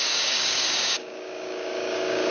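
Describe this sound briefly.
Homemade turbo jet built from an AiResearch turbocharger running.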